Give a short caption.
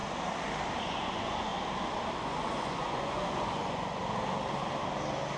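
Go-kart engines running around an indoor track, a steady din whose engine note rises and falls as the karts lap.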